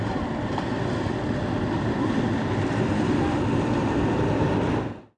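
Steady engine rumble and rushing noise of a passenger motor ship, with faint voices mixed in; it cuts off suddenly near the end.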